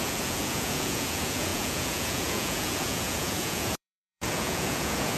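Rushing water, a steady dense hiss, broken by a gap of silence about half a second long just after three and a half seconds in.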